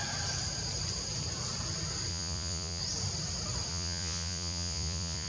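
Insects droning steadily in a high-pitched, unbroken chorus, over a low steady rumble.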